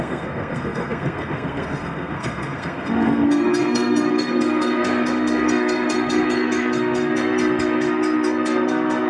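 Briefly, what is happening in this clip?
Norfolk & Western 611's steam whistle blowing for a grade crossing as the locomotive approaches.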